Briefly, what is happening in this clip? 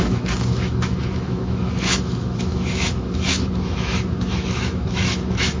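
Small stiff brush dabbing and scraping a white coating onto the cork edge of a Birkenstock footbed, short scratchy strokes in quick irregular succession.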